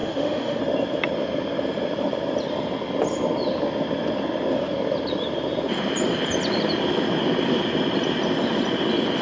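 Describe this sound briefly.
Outdoor ambience.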